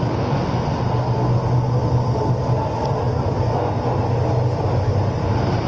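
Steady, dense rumbling drone with a few held low tones underneath, like an ambient soundscape.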